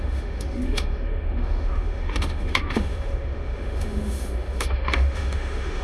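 Scattered light plastic clicks and knocks from a Dell Latitude E7450 laptop being taken apart by hand, as its palm-rest assembly is lifted off the base and the parts are handled. A steady low hum runs underneath.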